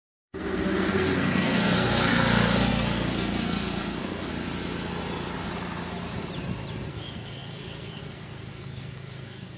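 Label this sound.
vehicle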